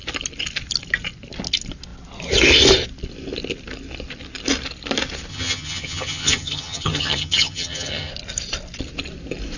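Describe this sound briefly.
Close-miked eating sounds of spicy boiled wonton soup: a wooden spoon scrapes and clicks against a glass baking dish as broth is scooped, with mouth sounds of sipping and chewing. Several louder sips or slurps stand out above the steady small clicks.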